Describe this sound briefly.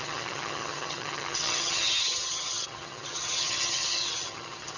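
Bench belt sander running with a steady motor hum while a wooden canoe paddle shaft is pressed against its 60-grit belt to ease the edges.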